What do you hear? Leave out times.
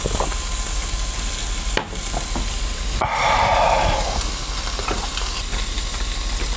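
Meat sizzling steadily on a round grill plate over a portable gas stove, with scattered light clicks of chopsticks and bowl.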